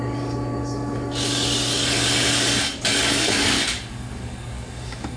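Hill-Rom hospital bed's electric actuator motor running as the head section is raised: a steady hum that lasts about three seconds, with a hiss added over its last second and a half, then stops. A second, shorter hiss of about a second follows.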